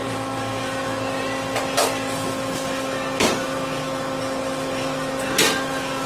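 Steady machine hum of sandwich-shop counter equipment, broken by three sharp knocks: a light one about one and a half seconds in, and louder ones about halfway through and near the end.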